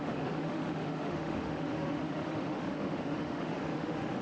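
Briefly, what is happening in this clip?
Steady cabin noise of a Boeing 767 airliner at cruise: an even rush of airflow with a constant low engine hum.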